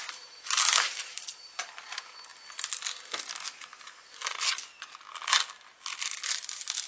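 Gold glitter heat transfer vinyl being weeded: the stiff waste glitter peeled and lifted off its carrier sheet with a weeding tool, crackling and crinkling in short bursts, loudest about half a second in.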